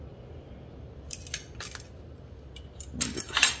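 Small steel door-regulator parts, a spline shaft and its coil spring, clicking and clinking against each other in the hands as they are fitted together. It is quiet at first, then comes a run of light metallic clicks from about a second in, thickest near the end.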